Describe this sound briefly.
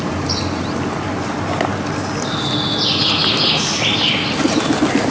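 Cats chewing wet food from plastic trays.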